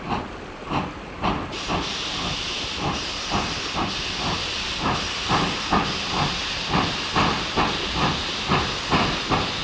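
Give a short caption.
Steam locomotive working along the line.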